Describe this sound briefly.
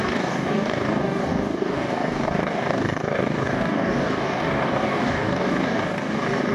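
Rescue helicopter hovering low overhead, its rotor and turbine engine running loud and steady, with a few held tones in the noise.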